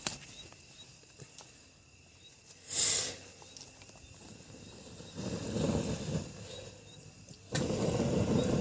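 Wood cooking fire under a steel pot, with a few sharp crackles near the start and a short high hiss about two and a half seconds in. Two bursts of rushing noise, each about a second long, come in the second half and are the loudest sounds.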